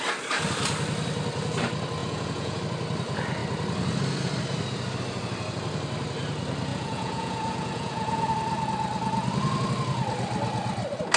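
Cruiser motorcycle engine idling steadily, with one sharp knock near the end.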